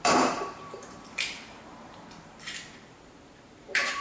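Eggs being cracked open: a sharp knock of eggshell against a bowl about a quarter second in, then a few fainter taps and knocks, the first and last followed by a short ringing tone from the bowl.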